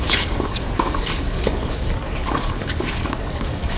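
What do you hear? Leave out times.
Tennis balls being struck by rackets and bouncing on a hard court during a practice rally: a series of sharp pops at irregular intervals.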